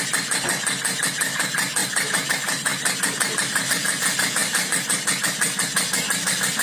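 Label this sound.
steam engine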